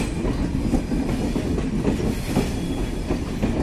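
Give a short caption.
Passenger coaches of the Panchagarh Express rolling past close by, a steady rumble of steel wheels on rail with irregular clacks as the wheels cross rail joints and points.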